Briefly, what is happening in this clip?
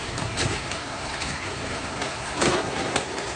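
Rain leaking into a derelict house, heard as faint scattered drips and patter.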